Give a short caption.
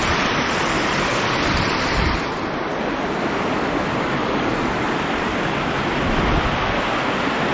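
Steady rushing of a river's current running over a shallow, rippled stretch.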